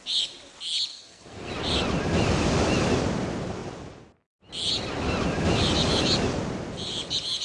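Steady rushing noise, like wind on a microphone, with short high chirps recurring over it. It cuts out briefly about halfway through.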